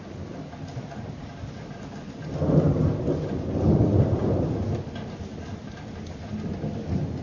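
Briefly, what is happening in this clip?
Rolling thunder over steady rain on a metal roof.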